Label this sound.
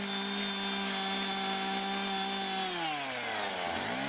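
power tool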